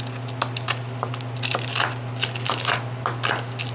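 Knife chopping crispy prosciutto on a wooden cutting board: about a dozen uneven, sharp strikes with the crackle of the crisp meat, over a steady low hum.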